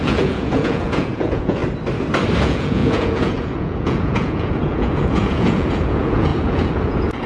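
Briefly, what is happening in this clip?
New York City subway train running past at close range, its steel wheels giving a rapid clickety-clack over the rail joints with a steady rumble.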